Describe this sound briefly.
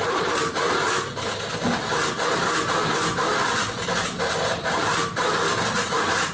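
Small hobby servos buzzing and grinding in rapid, short back-and-forth movements as they drive the foam plane's control surfaces. They are reacting to the home-made Arduino flight controller being tilted by hand.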